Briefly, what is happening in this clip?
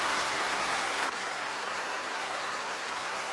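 Large audience applauding, a dense, steady clapping of many hands.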